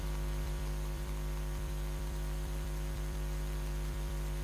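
Steady electrical mains hum with a ladder of overtones, unchanging in pitch and level.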